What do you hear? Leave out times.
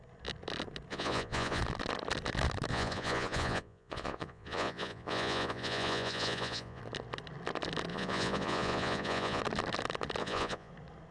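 A Blazer tough truck's engine revving hard as it runs the rough dirt course, with loud bangs and rattling from the body and suspension over the bumps.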